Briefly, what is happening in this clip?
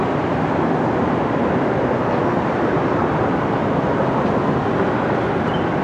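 Steady, even roar of distant vehicle noise that holds without a break.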